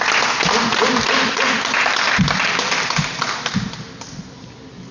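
Scattered applause, many separate hand claps, dying away about four seconds in, with a low thud about two and a half seconds in.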